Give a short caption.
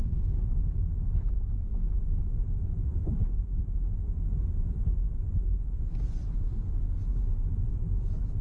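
Steady low rumble of a Mini Countryman plug-in hybrid driving at low speed, heard inside the cabin, with a few faint clicks along the way.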